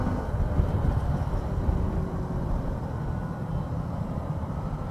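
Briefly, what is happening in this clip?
Motorcycle engines running at road speed in traffic, with wind and road noise.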